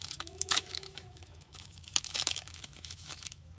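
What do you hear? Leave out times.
Foil wrapper of a Topps baseball card pack being torn open and crinkling.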